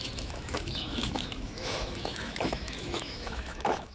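Frogs croaking faintly, with footsteps on asphalt and a louder click just before the end.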